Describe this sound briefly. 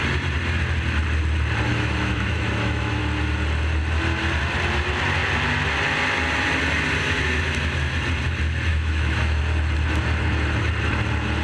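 Modified race car's engine at racing speed, heard close from the onboard camera.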